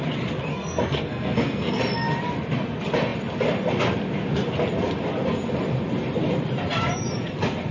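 Passenger train coach rolling through a station, heard loud from an open coach door: a steady rumble of steel wheels on rail with irregular clacks over the rail joints and a few brief, faint wheel squeals.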